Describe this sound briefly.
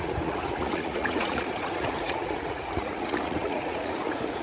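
Choppy water of the shallow Sea of Azov splashing and lapping close by, with wind rumbling on the microphone.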